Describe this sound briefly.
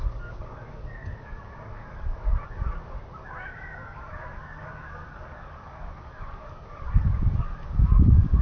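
A pack of hounds baying in the distance, a faint, broken chorus of calls.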